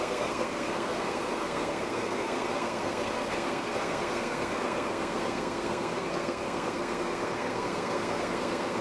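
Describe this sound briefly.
Bucket truck's engine idling steadily, with a constant hum of steady tones over it.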